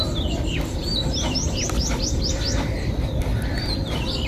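Small birds chirping over and over in the background, many short quick chirps, over a steady low rumble of background noise.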